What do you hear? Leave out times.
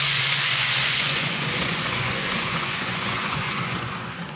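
Greenmax N-gauge Kintetsu 3220 series model train, powered, running on layout track: a steady rolling noise with fine quick clicks from the wheels on the rails.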